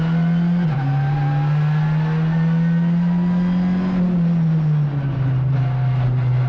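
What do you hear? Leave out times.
Touring race car engine heard from inside the cockpit under hard acceleration.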